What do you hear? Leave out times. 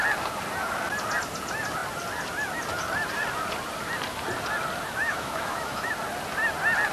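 A huge flock of snow geese calling in flight: a dense, continuous chorus of countless overlapping honks.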